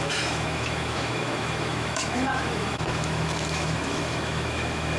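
Kitchen work sounds: a few sharp knocks and clatters of utensils or cookware, the sharpest just after two seconds, over a steady low hum of kitchen equipment.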